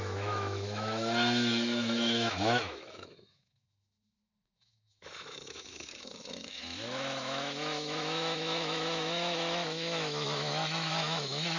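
A small gas engine runs steadily and revs up briefly, then breaks off about three seconds in. About two seconds later a Maruyama stick edger's engine starts low and rises to full throttle near six and a half seconds in, running steadily with small dips in pitch as its blade cuts along the lawn edge and throws dirt.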